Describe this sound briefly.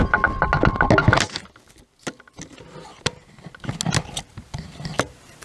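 Handling noise from a hand-held camera being carried.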